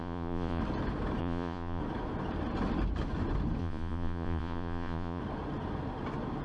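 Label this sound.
truck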